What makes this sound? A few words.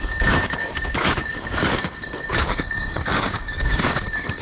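footsteps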